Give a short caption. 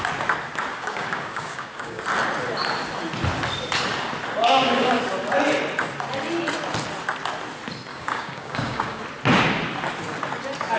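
Table tennis ball clicking off the table and the bats in a rally, the sharp taps echoing in a large hall. Voices come in between.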